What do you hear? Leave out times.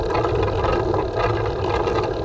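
Steady rush of wind and tyre-on-road noise from a road bicycle being ridden, with wind buffeting the bike-mounted camera's microphone.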